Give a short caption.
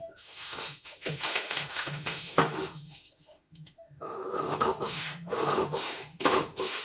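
Scissors cutting through pattern paper in repeated snips, with the paper rustling and rubbing on a wooden tabletop.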